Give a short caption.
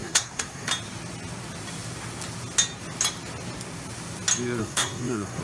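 Metal spatulas clacking and scraping on a flat-top griddle as a cook stir-fries, with a steady sizzle of food frying underneath. The clacks come at irregular moments throughout.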